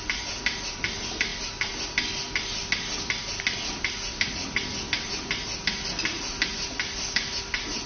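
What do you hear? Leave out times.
Bucket-type milking machine running on a buffalo.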